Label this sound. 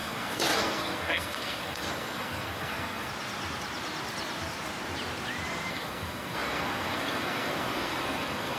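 wiffle ball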